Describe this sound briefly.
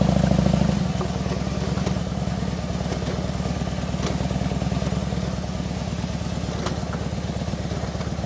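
Harley-Davidson touring motorcycle's V-twin engine running steadily at low road speed.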